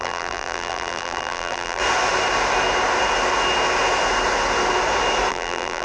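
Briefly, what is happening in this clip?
Airbus A330 twin-engine airliner's turbofan engines at low taxi power as it rolls past, a steady whine with a few high steady tones.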